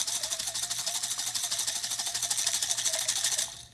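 Small gold-filled watch-band tops rattling inside a jar of hot water as it is shaken fast, about eight shakes a second, to wash off dirt and skin before refining. The shaking stops briefly near the end.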